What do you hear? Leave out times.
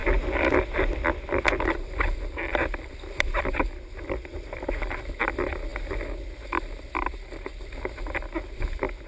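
Windsurf board riding over waves: steady rushing of water and spray under the board, with frequent short slaps from the chop and wind buffeting on a rig-mounted camera's microphone.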